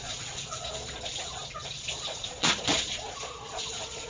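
Ready-to-lay hens clucking softly in the poultry house, with two sharp knocks about two and a half seconds in, a fraction of a second apart.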